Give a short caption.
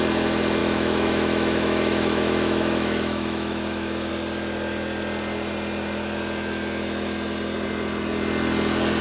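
Yikito EU22i petrol inverter generator running steadily under the light load of an electric fan.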